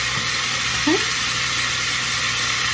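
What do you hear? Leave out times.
Bacon and onions sizzling in a frying pan, a steady hiss.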